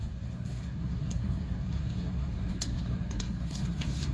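A steady low hum, with a few faint, short paper rustles and taps as cut paper mask strips are lifted and moved across a sheet of cardstock.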